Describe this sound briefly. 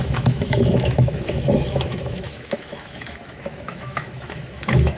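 A bunch of gravel bikes rolling off together on paving: clicks and rattles from the bikes over a low rumble.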